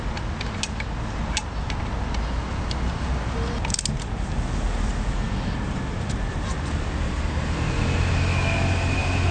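Steady low rumble of a running motor vehicle engine, growing a little louder near the end. A few sharp metallic clicks come through it as the engine-cover cap is fitted and tightened.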